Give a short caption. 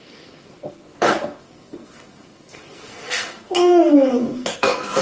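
Metal spoon clinking and scraping against a stainless steel bowl while stirring slime.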